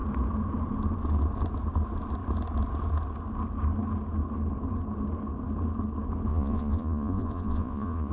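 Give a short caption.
Mountain bike ridden along a dirt track, heard through its onboard camera: a steady low rumble of wind and tyre noise with a constant hum, and a few faint clicks from the bumps.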